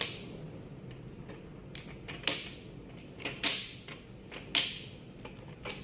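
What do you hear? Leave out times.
Painted wooden beads of a bead maze toy clacking against one another and the wire loops as they are slid along.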